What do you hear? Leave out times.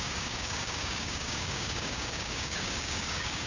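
A steady outdoor hiss with a few faint clicks and taps scattered through it.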